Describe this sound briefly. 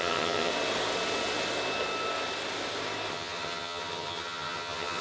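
Shark WandVac System cordless vacuum cleaner with its floorhead switching on.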